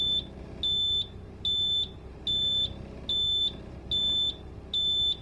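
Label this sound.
warning beeper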